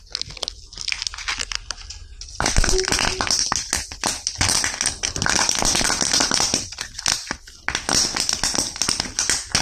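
Plastic candy packaging crinkling and crackling under fingers. Sparse and soft at first, then a dense, loud run of crackles from about two and a half seconds in, with a short break near the end.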